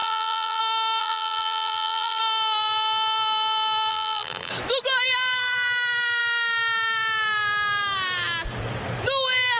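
Brazilian radio football commentator's drawn-out goal cry, "gooool", held on one high note for about five seconds, then after a quick breath a second long held note that sags slightly in pitch near the end, followed by a gasp for breath.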